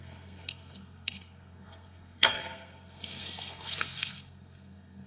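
A sheet of paper sliding and rustling across a granite surface plate, just after a sharp knock of something set down on it, over a steady low hum.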